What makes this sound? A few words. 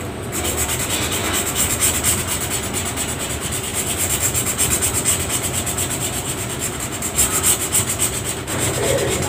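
marker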